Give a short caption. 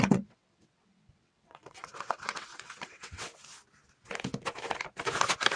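Sheets of paper rustling and sliding as a folded, hand-made paper booklet and its cards are opened and handled.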